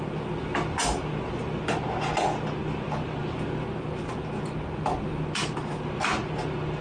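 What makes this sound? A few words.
water tap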